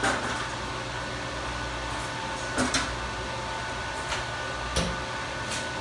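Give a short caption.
A metal stepladder being handled and moved, giving about four short knocks and clanks.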